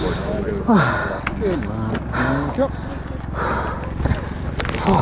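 Downhill mountain-bike race run: a steady rumble of wind and bike rattle with sharp knocks, broken by several short vocal cries or whoops that fall steeply in pitch.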